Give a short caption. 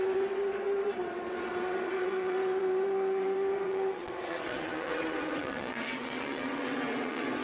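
Superbike racing engine at high revs.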